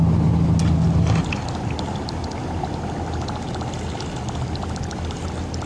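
A steady low motor hum that cuts off about a second in, followed by water lapping and trickling with faint small ticks.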